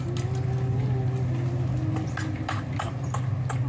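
About ten irregular sharp clicks over a steady low hum.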